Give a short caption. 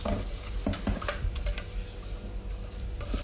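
Gloved hands mixing chunks of lamb in a thick yogurt-and-spice marinade in a stainless steel bowl, making irregular short squishing and tapping sounds.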